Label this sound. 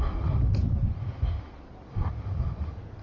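microphone rumble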